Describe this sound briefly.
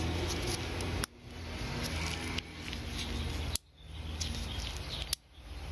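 Plastic push-pin rivet clip being handled in gloved fingers, with a few sharp clicks as the centre pin pops open, a pop that shows the rivet has opened correctly. A steady low hum lies under it, and the sound cuts off and restarts several times.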